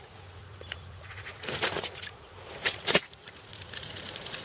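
Handling noise as a carp is lowered and gathered up on a padded unhooking mat: two short rustling bursts, the second about three seconds in and the loudest.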